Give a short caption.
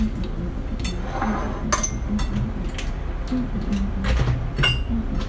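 Kitchen clatter as tongs and cookware clink against a frying pan.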